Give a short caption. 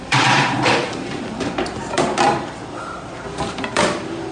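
Kitchenware being handled on a table.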